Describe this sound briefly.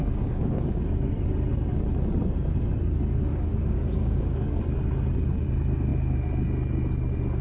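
Off-road vehicle engine running steadily at low, even speed while riding along.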